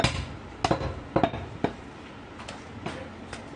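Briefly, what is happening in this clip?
Butcher's cleaver chopping goat meat and bone.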